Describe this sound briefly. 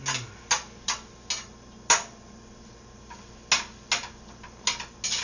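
A cooking utensil stirring ground turkey and tomatoes in a pan, knocking and scraping against the pan in many sharp, irregular strokes.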